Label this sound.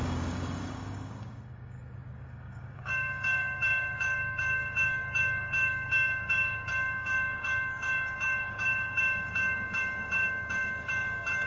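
crossing bell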